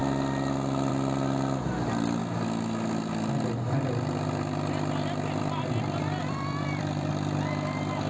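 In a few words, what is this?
tractor engine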